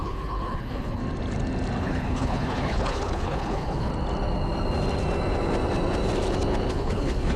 Soundscapes > Other
Epic Dark Trailer Soundscape 001
An epic dark soundscape with cinematic atmosphere. Perfect for trailers, teasers, short films, and multimedia projects. Featuring deep bass, evolving textures, and a suspenseful build-up that creates tension and mystery.
intense, cinematic, ambient, trailer, soundscape, soundtrack, movie, suspense, dark, epic, atmosphere, background, dramatic, mystery, tension, score